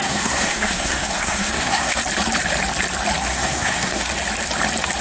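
Water gushing steadily out of a pipe outlet in a mud bank and splashing into a pool, a constant even rush of pouring water.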